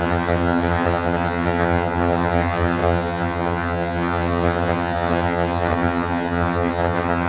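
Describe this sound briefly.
Boeing 747-8 freighter's four GEnx turbofan engines running as a steady rushing noise with a faint whine.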